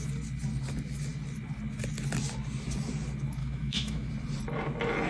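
Hands handling a crocheted cord purse on a wooden tabletop: soft rustling and rubbing of the yarn, with one sharp click about four seconds in and a few lighter clicks near the end, over a low steady hum.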